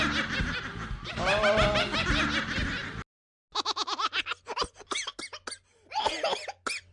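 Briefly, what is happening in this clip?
A woman laughing hard and high-pitched.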